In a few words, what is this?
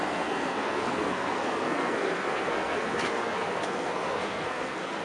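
waterfall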